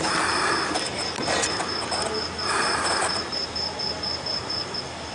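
Crickets chirping in a steady, evenly pulsed high trill, with a single sharp click about a second in.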